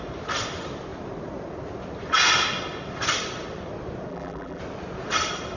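Loaded barbell rattling and clanking through repeated power cleans: about five short metallic clanks, the loudest a little over one and a half seconds in.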